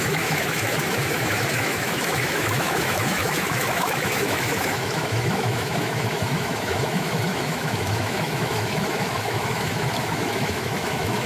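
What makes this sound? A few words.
stream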